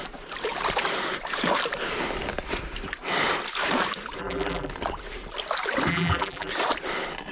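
A person wading through deep creek water, the water sloshing and splashing around the legs in a few uneven surges, with a trickle of flowing water between them.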